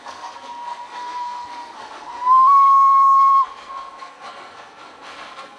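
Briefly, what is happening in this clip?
Narrow-gauge steam locomotive's whistle.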